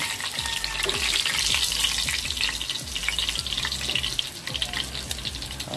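Chicken pieces frying in hot oil in a non-stick pan, with a steady sizzle full of fine crackles. It eases off a little toward the end as the last pieces are lifted out of the oil with metal tongs.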